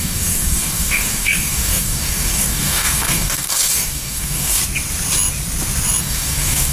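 Insects chirping in an even, repeating high pulse, with two short chirps a little over a second in. Between about three and four seconds, a burst of close rustling and scraping is the loudest sound: the fishing pole and line being handled among the bank's brush.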